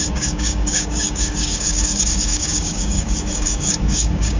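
Paintbrush strokes of gouache on paper: a quick series of soft, scratchy brushings, several a second.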